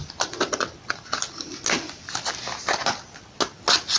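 Cardboard and plastic packaging being handled: a run of short crinkles and clicks, the sharpest about two seconds in and again near four seconds.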